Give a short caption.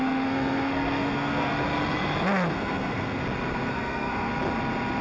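Motorcycle engine heard from on board while riding, over steady wind and road noise.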